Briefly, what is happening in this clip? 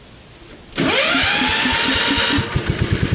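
Economy Power King garden tractor engine started.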